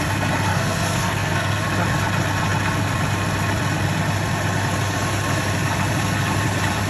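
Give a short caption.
Wood lathe running steadily with a constant low hum as a turned spindle spins, being sanded by hand against the spinning wood.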